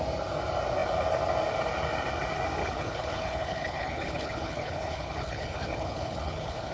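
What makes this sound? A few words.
model train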